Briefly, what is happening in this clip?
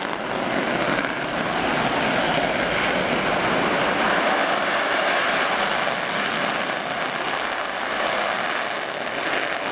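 Twin turbofan engines of an EA-18G Growler running on the runway: a steady rushing jet noise.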